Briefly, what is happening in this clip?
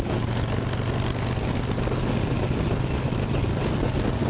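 Harley-Davidson Sportster chopper's V-twin engine and exhaust running steadily at road speed, with wind noise across the microphone.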